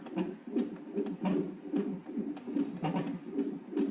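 Cardiotocograph's Doppler fetal heart monitor playing the unborn baby's heartbeat as rapid, even pulses, at a rate within the normal fetal range of about 150 beats a minute.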